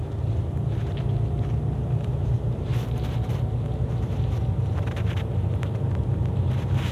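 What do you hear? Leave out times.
Bus engine and road noise heard inside the cabin: a steady low rumble with a faint whine that slowly rises in pitch as the bus gathers speed, and a few faint clicks.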